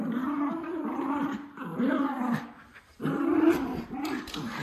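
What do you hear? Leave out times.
Miniature schnauzers play-growling during rough play.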